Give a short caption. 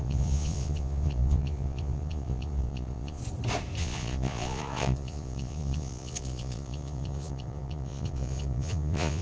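Car driving on a snow-covered, unplowed road, heard from inside the cabin.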